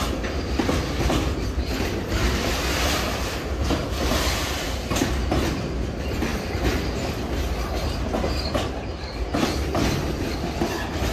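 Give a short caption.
Freight train of tank wagons rolling past close by: a steady rumble of steel wheels on the rails with repeated clickety-clack over the rail joints.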